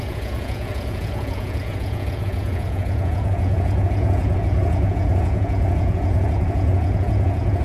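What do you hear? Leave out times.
Engine of a 1967 Scania Vabis LS 76 hot-rod truck running steadily.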